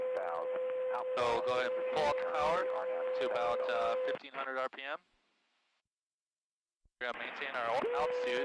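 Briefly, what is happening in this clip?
Aviation radio traffic heard through the aircraft's audio feed, thin-sounding and clipped at the top.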